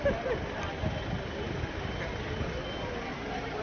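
A convoy of vehicles passing along the street, a steady low rumble, with crowd chatter and a few nearby voices over it, loudest in the first half-second.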